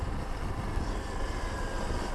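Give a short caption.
Motorcycle on the move: a steady rush of wind on the microphone, heaviest in the low end, over the running engine.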